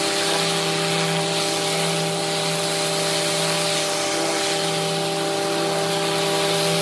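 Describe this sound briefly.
High-pressure water wand blasting into a hole in pavement: a steady loud hiss with a constant machine drone underneath.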